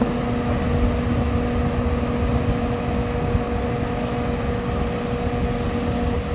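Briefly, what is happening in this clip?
A BM 72 electric multiple unit stands at the platform with a steady electrical hum.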